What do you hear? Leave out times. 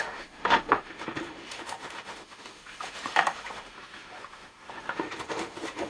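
A sponge scrubbing plastic multimeter case parts in a sink of soapy water: irregular rubbing and swishing, with a few sharper knocks.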